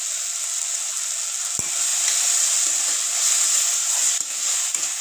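Chopped onions, tomatoes and green chillies sizzling in hot mustard oil in a kadhai. A spatula stirs and scrapes against the pan from about two seconds in, making the frying louder.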